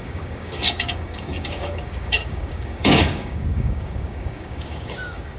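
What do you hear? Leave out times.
Steady low wind rumble on the microphone at the seashore.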